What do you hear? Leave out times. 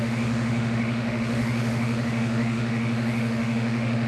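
A steady low hum that does not change.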